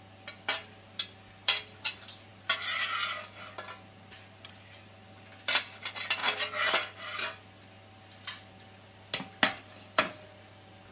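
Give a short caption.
Metal tongs clinking and scraping against a stainless steel platter in irregular bursts, over a steady low hum.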